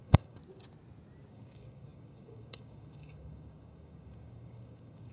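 Tortoise biting into a strawberry: a few short sharp clicks of its beak, the loudest about half a second in and another near three seconds, over a faint steady background.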